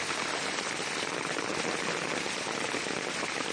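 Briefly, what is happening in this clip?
Heavy rain falling onto flooded ground and standing water, a steady dense hiss of countless drops splashing.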